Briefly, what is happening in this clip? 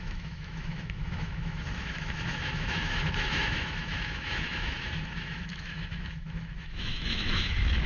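Mountain bike rolling down rock slabs and loose rocky trail.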